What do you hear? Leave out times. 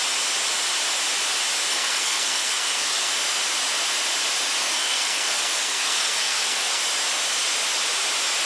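Rolls-Royce Marine Spey gas turbine running steadily on its test stand after overhaul: a loud, even rush with several high, steady whines laid over it.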